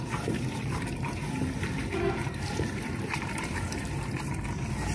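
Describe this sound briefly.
Wet squelching of a hand mixing raw meat, lentils, oil and spices in a metal pot, with small clicks against the pot's side.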